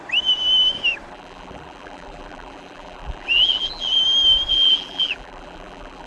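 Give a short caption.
Marmot giving alarm whistles: three high, flat-pitched whistles.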